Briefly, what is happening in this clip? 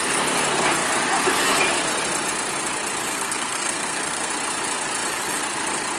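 Vehicle engine running steadily.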